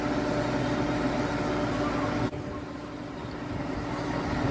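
Steady mechanical hum with a low drone. It drops suddenly about halfway through, then slowly rises again.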